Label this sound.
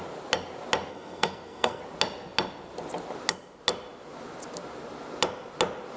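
hammer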